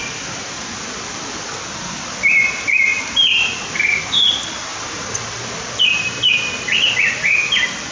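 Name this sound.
songbird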